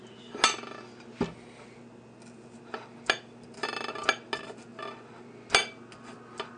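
A fork stabbing a potato on a plate, its tines clinking against the plate: a handful of separate sharp strikes with a quick rattling run of them about three and a half seconds in.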